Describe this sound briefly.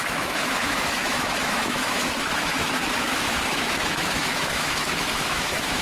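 A stream running steadily, with footsteps on a leaf-covered dirt trail as light clicks over it.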